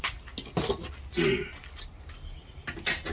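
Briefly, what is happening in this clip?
Metal clicks and scrapes as a hand tool pries an old aluminum window frame loose from a stucco opening.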